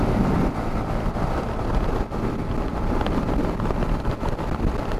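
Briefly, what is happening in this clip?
Motorcycle engine running steadily while riding, with wind buffeting the microphone; the engine's pitch drifts gently up and down with speed.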